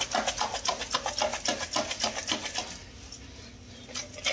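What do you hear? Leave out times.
Corn kernels and dressing being shaken in a lidded glass jar.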